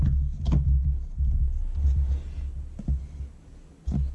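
Electric stick blender motor on a mini chopper bowl, running in short pulses: a low hum that stops and starts several times as it blends herbs, garlic and olive oil into chimichurri. A single knock comes near the end.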